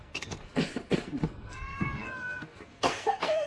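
A cat meows once, a single drawn-out call about a second long, about halfway through. Short sharp knocks and noise bursts come before and after it.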